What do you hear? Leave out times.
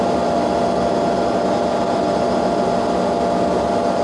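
Steady hum with a faint hiss.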